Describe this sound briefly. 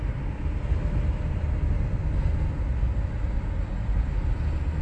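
Steady road noise inside a moving car's cabin at highway speed: a low rumble of tyres and engine.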